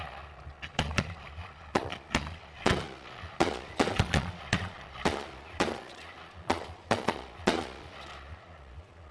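Aerial fireworks bursting in a rapid, irregular series of sharp bangs, about two a second, that thin out near the end, over a steady low rumble.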